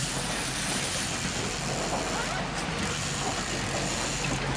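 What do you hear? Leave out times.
Fishing boat's engine running steadily at slow trolling speed, a low even drone mixed with a hiss of wind and water.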